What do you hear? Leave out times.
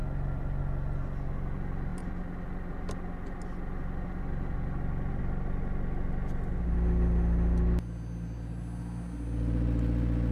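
McLaren 765LT's twin-turbo 4.0-litre V8 idling steadily, with no revving.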